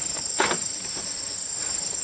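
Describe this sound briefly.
Insects drone steadily at a high pitch throughout.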